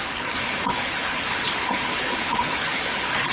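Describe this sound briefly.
Irregular sharp clicks from a computer pointing device, about nine of them, some in quick pairs, over a steady low hiss.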